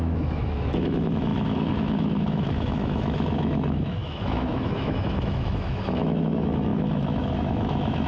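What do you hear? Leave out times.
Peterbilt semi-truck's diesel engine running on the move with road noise. Its pitch steps up and down a few times.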